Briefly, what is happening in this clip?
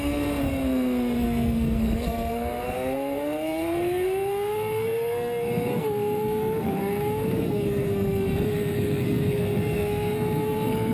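Honda sportbike engine at racing speed with wind rushing past the onboard camera.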